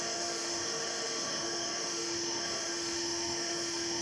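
AOKE CNC flatbed cutter plotter running as it cuts a corrugated cardboard sheet: a steady machine hum with a few fixed tones and a strong high hiss.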